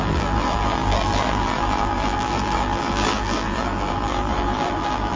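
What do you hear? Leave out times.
Multi-snack packaging machine running: a steady mechanical hum with a constant whine. A few sharp clicks cut through it.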